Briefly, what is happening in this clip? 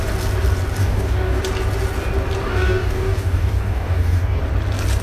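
A steady low rumble with a faint constant hum, under a few soft clicks and smacks of a person eating chicken adobo.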